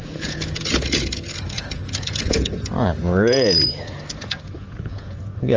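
Fishing rods and tackle being handled on a boat deck, with many sharp clicks and knocks over a steady low hum. A short voice sound rises and falls about three seconds in.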